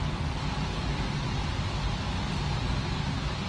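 Steady background hiss and low hum of room tone, with no distinct sounds standing out.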